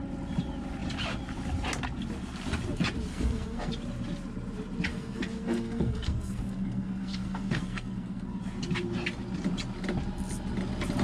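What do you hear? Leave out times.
Outboard motor running steadily at trolling speed.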